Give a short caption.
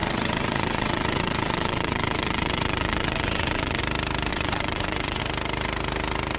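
Toro Power Max 828 two-stage snowblower running under load, its engine steady while the auger and impeller chew through and throw a bank of heavy, wet snow.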